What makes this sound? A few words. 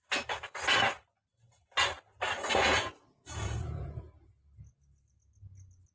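metal pipes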